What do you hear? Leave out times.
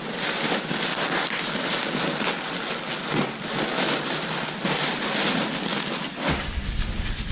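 Plastic bubble wrap crinkling and crackling as it is handled and pulled open by hand, a continuous rustle broken by many small sharp crackles, with paper packing rustling along with it.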